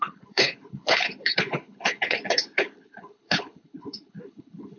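A quick run of about a dozen sharp clicks and taps close to the microphone, bunched in the first three and a half seconds, then a few faint ones.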